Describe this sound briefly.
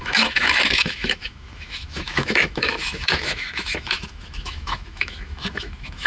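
Handling of plastic packaging and a cardboard box.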